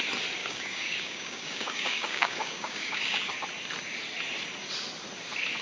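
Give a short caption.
A feral rooster clucking faintly and repeatedly, with footsteps crunching through dry leaf litter.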